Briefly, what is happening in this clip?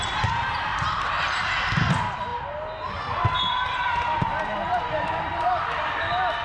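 Busy indoor volleyball hall: a steady din of many voices calling and chattering.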